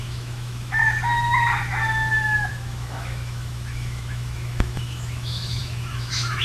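A rooster crowing once, a long held call beginning about half a second in, with a short burst of other bird calls near the end, over a steady low hum.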